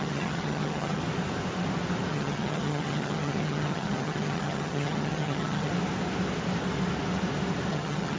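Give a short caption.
Gas-fired glassblowing glory hole and its burner blower running, a steady rushing noise with a low hum that does not change.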